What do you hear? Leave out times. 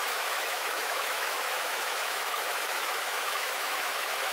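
Shallow rocky stream running.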